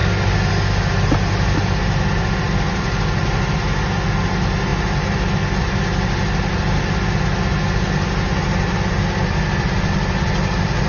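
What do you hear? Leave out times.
Claas Lexion combine harvester running steadily while harvesting maize, mixed with the engine of the vehicle hauling the grain trailer alongside.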